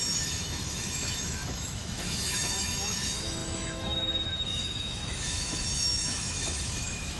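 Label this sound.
freight train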